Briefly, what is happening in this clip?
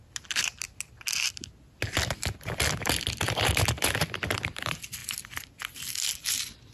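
Small clear plastic storage compartments being handled and pulled from an organizer tray.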